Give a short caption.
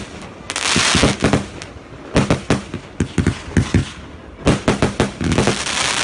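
Fireworks display firing: a rapid, irregular series of sharp bangs from launches and aerial bursts.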